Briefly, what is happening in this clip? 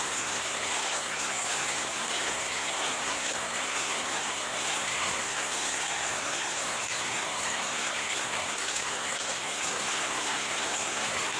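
Steady rain falling: an even, high hiss of many drops with fine individual drop ticks, keeping the same level throughout.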